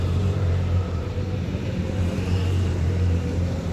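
A bus's diesel engine idling steadily, a low even drone.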